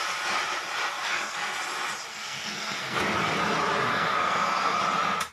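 Oxy-fuel cutting torch hissing steadily as it cuts into the steel lock that holds the washing machine's drum bearing. It grows louder about two and a half seconds in and cuts off suddenly near the end as the torch is shut off.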